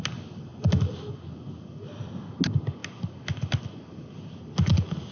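Computer keyboard keys being pressed in a few scattered, irregular clicks with pauses between them, a few louder ones standing out.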